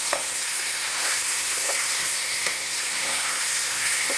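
Beef pieces sizzling steadily in oil and spice paste in a karahi while a wooden spatula stirs them, with a few short scrapes and knocks of the spatula against the pan. This is the kosha stage, the meat being slow-fried with its spices.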